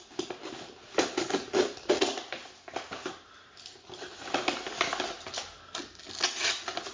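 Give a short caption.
Packaging being handled and opened: plastic and paper crinkling and rustling in irregular bursts, with small clicks and taps.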